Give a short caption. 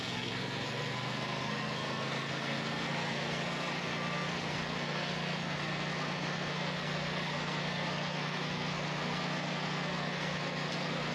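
Generac 22 kW standby generator's air-cooled V-twin engine starting automatically on a simulated power outage.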